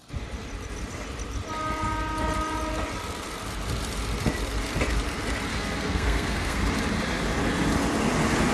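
An O-gauge model train, a Pennsylvania Railroad GG1 electric locomotive model pulling passenger cars, rumbles along three-rail tubular track, growing louder as it passes close. About one and a half seconds in, a train horn sounds for about a second.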